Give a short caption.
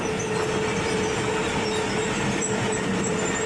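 Freight wagons rolling past at speed, with continuous wheel and rail noise and a steady metallic wheel squeal.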